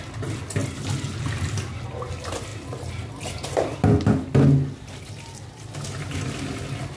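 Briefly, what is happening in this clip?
Kitchen tap running into an aluminium pan held in a stainless steel sink as the pan is rinsed and scrubbed under the stream.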